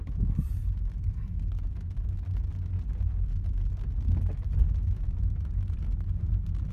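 Steady low rumble of road and tyre noise inside a car rolling slowly over wet pavement.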